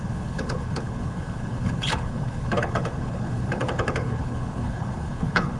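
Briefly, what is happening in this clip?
Red-tailed hawk feeding on its prey on top of an air conditioner: scattered sharp clicks and taps from its beak and talons on the metal casing, some in quick runs, over a steady low hum.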